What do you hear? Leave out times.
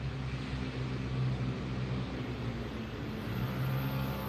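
Approaching Taiwan Railway passenger train: a low rumble and hum that grows steadily louder as it nears.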